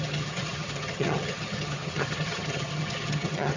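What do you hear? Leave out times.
Cod steaks frying in oil in a covered pan, a steady sizzle.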